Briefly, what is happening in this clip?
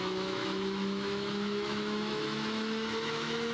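Turbocharged engine of a heavily tuned VW Golf Mk2 at full throttle on a chassis dyno. Two power runs, each opening with wavering revs before the engine pulls.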